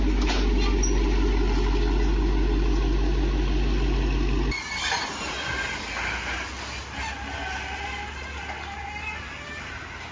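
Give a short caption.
A vehicle engine runs steadily while a car is loaded onto a flatbed tow truck.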